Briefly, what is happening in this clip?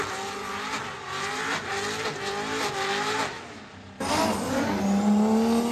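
Drift car's engine revving hard, its pitch climbing and dropping again and again, with tyre squeal as the car slides sideways through a drift run.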